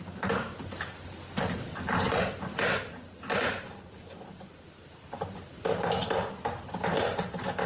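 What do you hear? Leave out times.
Rummaging through craft supplies in search of an ink re-inker.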